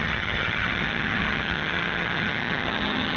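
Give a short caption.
Ford Major 4000 tractor engine running as the tractor drives closer, growing steadily louder.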